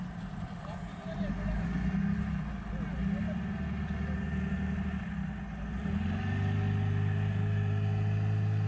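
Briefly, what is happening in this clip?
Boat engine running steadily.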